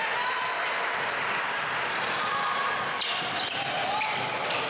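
Basketball game in a gym: a ball bouncing on the hardwood, sneakers squeaking in short sharp chirps, and voices from players and spectators throughout.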